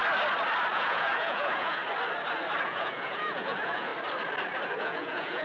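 Studio audience laughing at a punchline, one long sustained laugh. The sound is heard through an old broadcast transcription recording with the high end cut off.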